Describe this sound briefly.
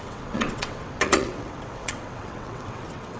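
Light handling clicks and knocks, scattered and irregular, from a high-pressure hose end and its metal fitting being worked into a metal hose reel's swivel fitting.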